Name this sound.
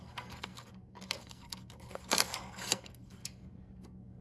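foil bag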